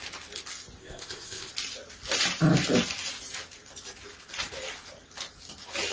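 Poodle puppies play-fighting on carpet: scattered scuffling and rustling, with one short, loud puppy vocalization about two and a half seconds in.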